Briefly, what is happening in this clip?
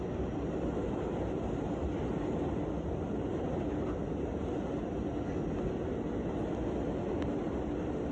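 New York City subway B train running, heard from inside the front car as a steady rumble.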